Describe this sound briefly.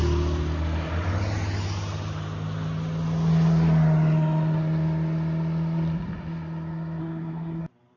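Sports cars driving past one after another, their engines swelling loud and fading as each goes by, with revs rising and falling; the first is a Porsche 911 GT3 RS with its flat-six.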